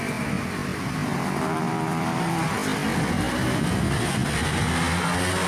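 A low engine hum runs continuously, its pitch shifting slowly up and down.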